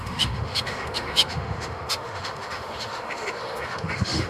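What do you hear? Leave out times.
A flock of waterbirds, Canada geese and black-headed gulls among them, calling in short, sharp cries.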